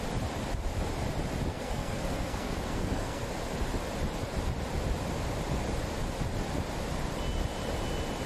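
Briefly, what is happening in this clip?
Lidder River, a shallow mountain river, rushing over rocks in whitewater rapids: a loud, steady rush. Wind is rumbling on the microphone.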